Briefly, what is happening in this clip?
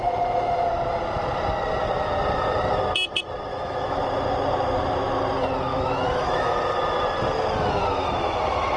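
Motorcycle engine running under way over a steady rush of wind and road noise.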